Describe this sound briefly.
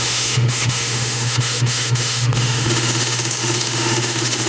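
Wood lathe running, a steady motor hum under the hiss and scrape of a carbide turning tool cutting a spinning bark-on log blank, with frequent short clicks in the cut.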